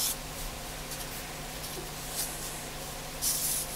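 Marker pen scratching across paper in short drawing strokes: a brief stroke at the start and a longer one near the end.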